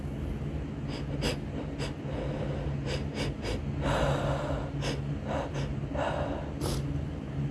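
A person's hitching, gasping breaths as a sneeze comes on, with the loudest breathy rush about four seconds in and shorter ones around six seconds, and small clicks between them.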